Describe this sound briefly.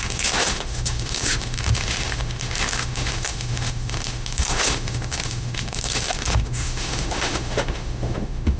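Trading card packs being torn open and their wrappers crinkled, with cards handled between the repeated sharp crackles, over a faint steady low hum.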